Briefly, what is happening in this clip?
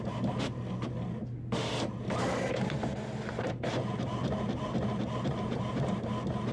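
Inkjet printer running as it prints, its print head carriage moving back and forth with a steady mechanical hum.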